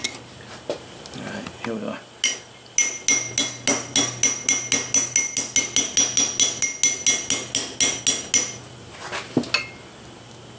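A hammer tapping a socket used as a driver to seat a new seal in a hydraulic floor jack until it bottoms out. A couple of single taps come first, then a quick even run of about two dozen taps, about five a second, each with a metallic ring.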